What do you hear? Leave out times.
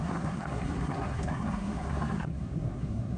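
Water at a rolling boil in a saucepan of peeled chestnuts, a dense crackle of small bubbles over a low hum.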